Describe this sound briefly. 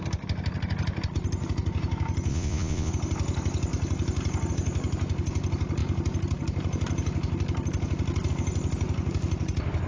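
Engine of a sugarcane crusher running steadily with a fast, even beat, driving the crushing rollers as cane stalks are fed in.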